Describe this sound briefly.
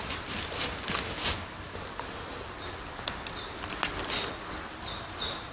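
Leaf litter and moss rustling and crackling as a hand picks chanterelle mushrooms from the forest floor.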